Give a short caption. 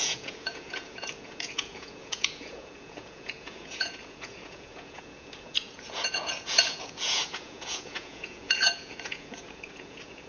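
Chopsticks clicking and scraping against a ceramic donburi bowl while eating, many light ringing taps with a few louder scooping scrapes.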